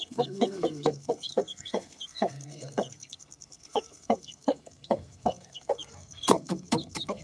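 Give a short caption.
Newly hatched chicken and partridge chicks peeping rapidly and over and over, with the broody hen giving low clucks now and then.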